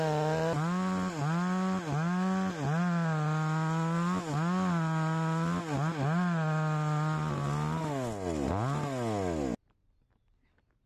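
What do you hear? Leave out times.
Two-stroke petrol chainsaw ripping a wooden board lengthwise, its engine pitch dipping under the load of the cut and picking back up over and over.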